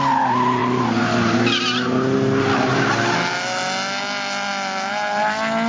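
Rally-prepared hatchbacks with engines revving hard through a tight corner, with a short tyre squeal about one and a half seconds in. In the second half one engine's note climbs steadily as it accelerates out of the turn.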